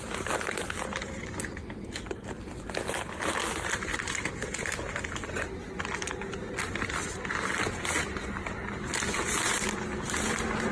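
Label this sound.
plastic packaging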